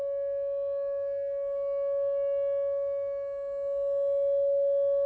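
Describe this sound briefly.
Pole-mounted outdoor tornado warning siren with a rotating horn, sounding one steady tone that does not rise or fall in pitch.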